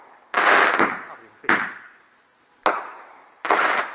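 Aerial fireworks bursting overhead: a run of five sharp bangs, irregularly spaced, with a hissing rush of noise between some of them.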